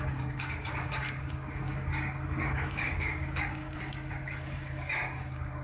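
A steady engine hum under repeated metallic clinks and rattles, with a louder clank right at the start and another about five seconds in.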